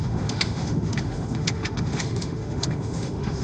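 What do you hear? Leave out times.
Car engine and road noise heard from inside a slow-moving car.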